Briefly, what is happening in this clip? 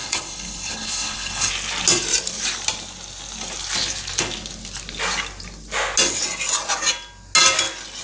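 Chicken kosha with green peas sizzling in a metal pan while a wooden spatula stirs it, scraping and knocking against the pan many times.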